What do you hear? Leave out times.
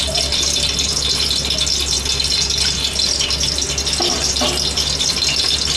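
Whole spices (cardamom, cloves and cinnamon) sizzling steadily in hot oil in an aluminium pot.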